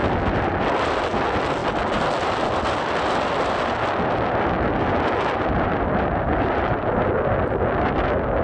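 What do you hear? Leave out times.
Large fire burning through a building and trees.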